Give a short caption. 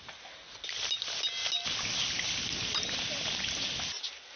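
Hing kachuri deep-frying in hot oil in an aluminium wok, a steady sizzle with a few clinks of a metal slotted spoon.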